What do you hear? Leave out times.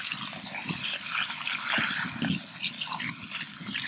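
Thin strips of beef frying in rendered beef fat in a wide steel pan over an open wood fire: a steady sizzle with many small crackles and pops.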